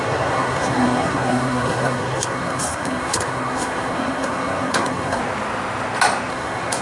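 Disposable lighter being flicked to light fire starters buried in lump charcoal: about four sharp clicks at irregular intervals over a faint steady hum.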